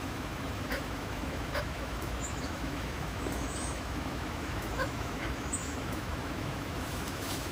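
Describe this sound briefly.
Scattered short, high-pitched animal chirps and peeps, a dozen or so.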